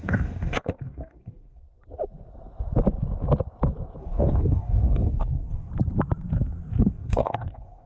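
Water sloshing and gurgling around a GoPro in its waterproof housing as it goes under the surface beside a kayak, with irregular knocks and splashes. The sound turns muffled about a second in.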